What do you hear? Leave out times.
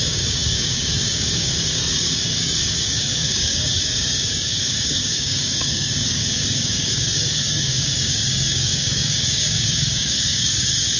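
Steady, high-pitched insect chorus droning without a break, over a low background rumble.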